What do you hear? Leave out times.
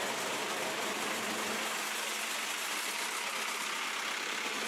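Diesel engines of large farm tractors running as a procession of them drives slowly past one after another, a steady loud engine hum throughout.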